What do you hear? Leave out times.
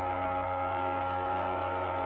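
Bridgeport milling head spinning an end mill at its top speed of 2720 RPM while climb-milling UHMW plastic, with a steady hum of several held tones throughout.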